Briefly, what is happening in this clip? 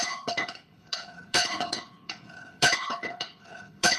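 A large hammer strikes the steel yoke of a propeller shaft to drive out its cross (universal) joint.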